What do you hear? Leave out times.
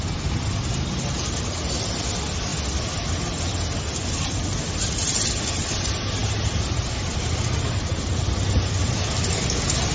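Pressure-washer spray hissing as it rinses foam off a car, over the steady low hum of the washer's motor.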